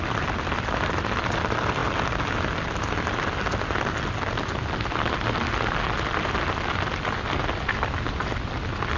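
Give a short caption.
Steady rain pattering on an umbrella held over the microphones, a dense patter of drops with a low wind rumble underneath.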